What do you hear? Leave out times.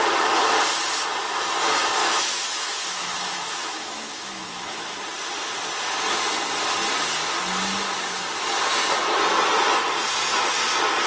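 Oxy-acetylene cutting torch hissing steadily as it burns through a steel bracket.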